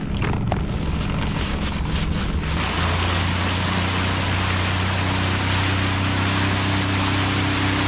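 Outboard motor of a small fishing boat running under way, a steady engine drone with water and wind rushing past; about three seconds in the engine note gets stronger and stays steady.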